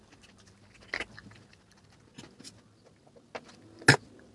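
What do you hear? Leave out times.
A few sharp clicks and crackles of a plastic water bottle being picked up and drunk from, over soft chewing.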